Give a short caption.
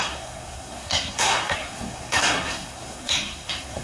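A dozen or so faint, irregular taps and clicks over near silence, a few of them trailing a short echo off the bare walls.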